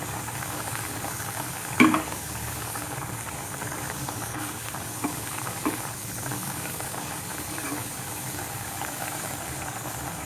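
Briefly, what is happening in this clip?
Water-based, oil-free fish curry bubbling softly at a simmer in a wok. There are a few clicks of a utensil against the pan.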